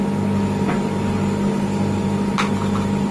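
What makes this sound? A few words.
electrical hum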